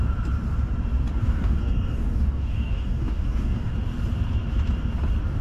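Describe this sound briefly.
Shinkansen bullet train running at speed.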